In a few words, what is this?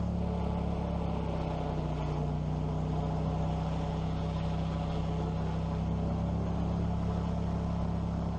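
paramotor engine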